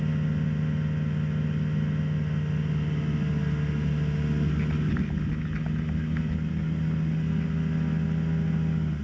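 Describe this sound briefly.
Motorboat engine running steadily under load.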